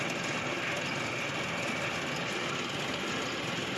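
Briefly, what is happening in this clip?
Cotton candy machine's motor and spinning head running with a steady hum.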